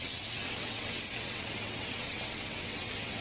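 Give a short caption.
Compressed-air paint spray gun hissing steadily as it lays a light first coat of basecoat paint.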